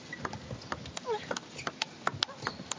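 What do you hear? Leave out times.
Table tennis doubles rally.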